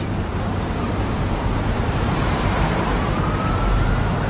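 A faint siren wailing over a steady rushing noise, its pitch rising slowly from about halfway through.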